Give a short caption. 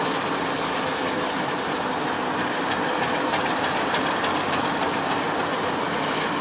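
Diesel locomotive running steadily, a constant engine drone with light rail clicking over it.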